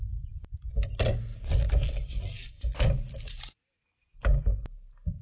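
Handling noise of a smartphone box being slit open and its lid lifted: scraping and rustling with several sharp knocks as the box bumps on a wooden table, over a low rumble.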